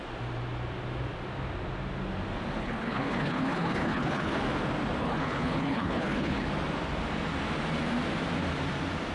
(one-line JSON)
{"title": "Favoriten, Wien, Österreich - underpass, main train station", "date": "2013-03-25 16:45:00", "description": "ambience of the underpass at the main train station - it´s used by car traffic, cyclists and pedestrians. You can also hear construction noise (the station is under construction) and the humming of the Gürtel-traffic\n- recorded with a zoom Q3", "latitude": "48.18", "longitude": "16.38", "altitude": "207", "timezone": "Europe/Vienna"}